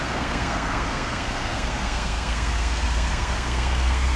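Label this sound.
traffic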